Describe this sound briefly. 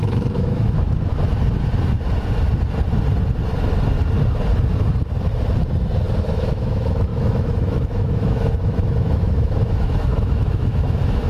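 Honda CBR500R's parallel-twin engine running steadily at low road speed, over a heavy low rumble of wind and road noise.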